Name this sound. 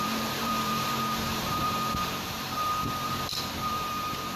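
motor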